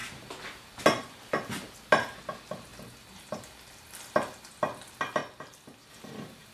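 Vegetable stock poured from a glass measuring jug into a glass baking dish of stuffed vine leaves: a run of short, irregular splashes and drips.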